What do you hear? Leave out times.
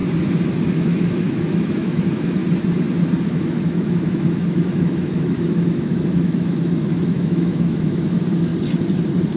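Steady cabin rumble of a Boeing 737 jet airliner on final approach with flaps extended: engine and airflow noise heard from a window seat over the wing.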